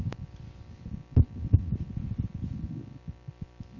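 Handling noise on a handheld microphone: low rumbling bumps as it is moved, with one sharp thump about one and a half seconds in, over a faint steady electrical hum.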